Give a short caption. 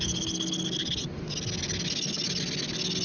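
A steel knife blade stroked rapidly back and forth on the fine side of a wet whetstone, a fast rhythmic scraping.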